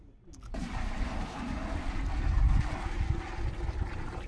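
A bucketful of water poured and splashed onto freshly cement-plastered tank walls and floor, rushing and splattering. It starts abruptly about a second in and runs until just before the end.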